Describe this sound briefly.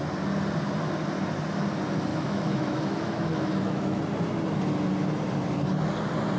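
Farm machinery engine running steadily at silage work, its hum wavering a little in pitch.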